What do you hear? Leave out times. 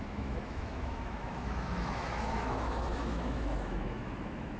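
City street traffic rumbling steadily.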